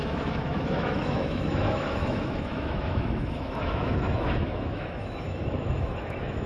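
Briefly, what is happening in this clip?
NH90 twin-turbine helicopter flying low overhead, a steady rotor and turbine rumble with a swirling phasing sweep as it passes over.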